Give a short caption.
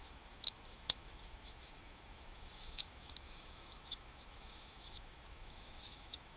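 Condor Bushlore knife's carbon-steel blade whittling a stick: irregular sharp snicks and short scraping shaves as it slices slivers off the wood.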